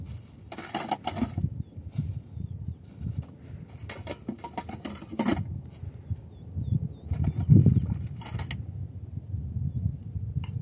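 Dishes and utensils clattering in a plastic basket as they are handled, in several short bursts, the loudest about seven and a half seconds in.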